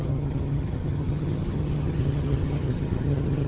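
Steady low rumble of a car driving slowly, heard from inside the cabin: engine and tyre noise on smooth, freshly laid asphalt.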